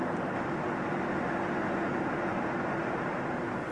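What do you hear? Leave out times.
Steady cabin noise of a jet airliner in flight: engine and airflow noise with a low steady hum underneath.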